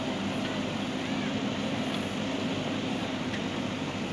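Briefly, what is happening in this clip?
JCB 3DX backhoe loader's diesel engine running steadily under load as the backhoe arm digs, with a few brief sharp knocks.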